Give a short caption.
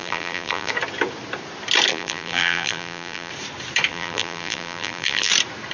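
Hand socket ratchet clicking as a bolt is turned on a front disc brake caliper.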